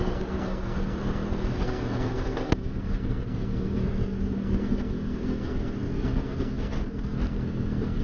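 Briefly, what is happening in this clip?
Motorcycle engine running while riding on the road, with wind rush.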